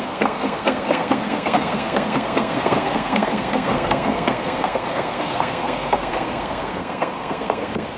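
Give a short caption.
Narrow-gauge steam saddle-tank locomotive Prince running light at low speed.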